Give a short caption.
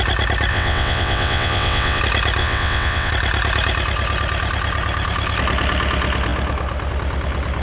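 Władimirec T-25 tractor's air-cooled two-cylinder diesel idling steadily.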